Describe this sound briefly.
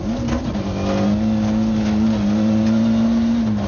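Rally car engine at full throttle in a race.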